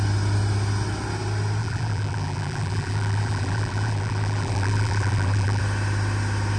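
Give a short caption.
Case 125B crawler excavator's diesel engine running steadily with a strong, even low drone as the machine works.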